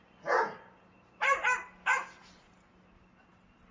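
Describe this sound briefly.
Vizsla puppy play-barking at an older dog: short, sharp barks in quick bursts of two or three, about a dozen in all, with pauses between the bursts.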